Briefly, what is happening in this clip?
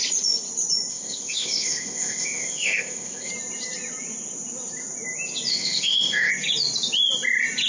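Garden birds singing.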